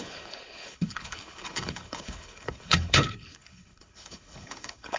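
Thumps and knocks in an aluminium fishing boat as a hooked catfish and a snagged branch are handled aboard, with the loudest pair about three seconds in.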